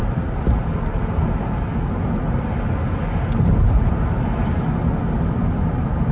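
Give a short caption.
Steady low rumble of a car driving: engine and tyre noise on the road.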